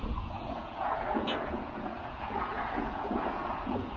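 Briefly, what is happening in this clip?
Steady motorway traffic noise that swells as lorries pass, with wind rumbling on the microphone.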